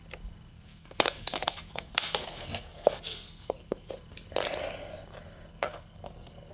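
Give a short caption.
A roll of sellotape being batted about a hard floor by a cat's paws: irregular clicks, taps and short scraping rustles.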